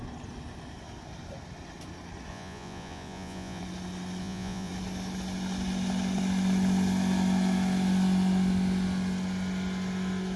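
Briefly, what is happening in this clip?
A 2015 Cobia 201 center-console boat's single outboard motor running at speed on a pass-by.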